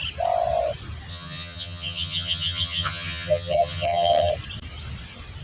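Spotted dove cooing twice, each call two short rising notes and then one longer held coo, about three and a half seconds apart. Small birds chirp high above it, with a quick run of chirps in the middle.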